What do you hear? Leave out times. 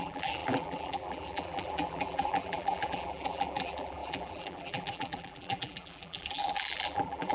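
Light, rapid clicks and taps of a Torx screwdriver and small plastic parts as T10 screws are backed out of a steering angle sensor housing.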